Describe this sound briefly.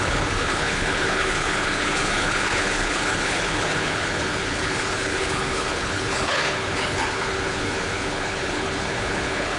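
Steady running noise of machinery in a wood-panel factory, with a sharp clack.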